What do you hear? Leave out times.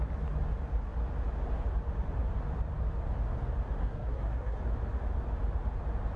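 Diesel locomotive running as it slowly approaches, a steady low engine rumble.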